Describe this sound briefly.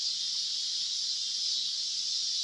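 Steady, high-pitched chorus of night insects, a continuous shrill drone that holds unchanged.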